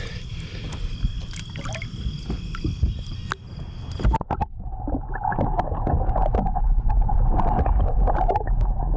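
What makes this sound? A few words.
water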